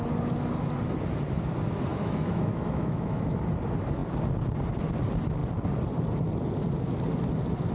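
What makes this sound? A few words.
car engine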